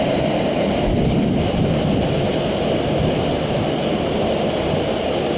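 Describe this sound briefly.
Steady rush of river water flowing over rocks.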